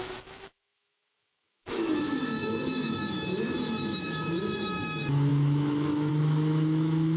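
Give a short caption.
Turbocharged engine of a heavily tuned VW Golf Mk2 at full throttle on a chassis dyno. Two power runs, each opening with wavering revs before the engine pulls.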